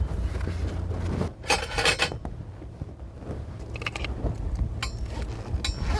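Things being handled: a loud cluster of clattering and scraping strokes about one and a half seconds in, then a few shorter knocks near the end.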